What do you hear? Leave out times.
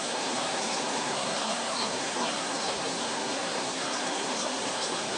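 Outdoor ambience: a steady, low-level background hiss with faint, scattered high chirps.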